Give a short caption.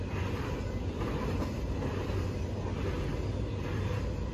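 Empty covered grain hopper cars of a long freight train rolling past: a steady rumble with the wheels clicking over rail joints at a regular beat, and a thin steady whine above it.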